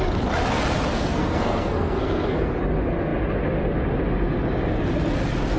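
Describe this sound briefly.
A loud, steady rumbling noise with no clear tones, strongest in the low end.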